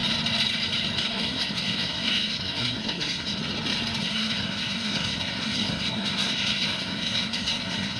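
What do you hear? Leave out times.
Large John Deere tractor's diesel engine pulling hard at a steady pitch as it draws a disc cultivator through stubble, with the noisy rush and rattle of the implement's discs working the soil.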